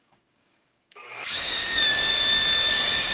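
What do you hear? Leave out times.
Handheld router with a 3/4-inch straight bit cutting a dado for T-track in plywood.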